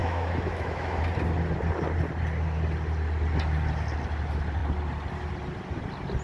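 Engine of a 2006 Ford F-450 bucket truck running and driving the ETI aerial lift's hydraulics, a steady low hum that drops away about five seconds in.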